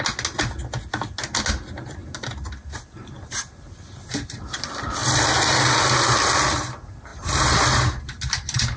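Sharp plastic clicks as an HO-scale Mehano SD40-2 model locomotive is set onto the track, then its small electric motor whirs with a low hum as it runs along the rails on its first run, starting about five seconds in and stopping and starting again twice.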